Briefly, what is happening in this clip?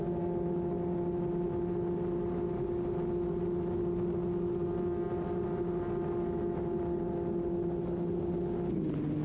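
FMS Super EZ RC plane's electric motor and propeller whining steadily in flight, heard from a camera on the plane, with wind rushing past.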